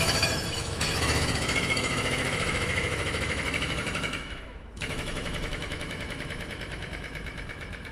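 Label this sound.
excavator coupler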